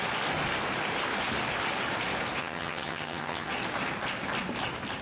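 Large audience applauding, a dense steady clapping that begins to thin out near the end.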